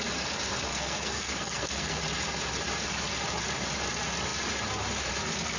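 Hot-spring water pouring from pipe spouts and splashing steadily into a bathing pool.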